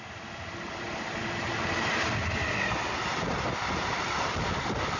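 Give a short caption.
Class 66 freight locomotive's two-stroke V12 diesel and a train of covered hopper wagons passing through at speed.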